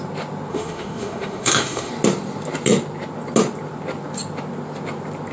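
A fork clicking against a plate four times, sharp and short, during a meal of Schupfnudeln and sauerkraut, with fainter ticks between.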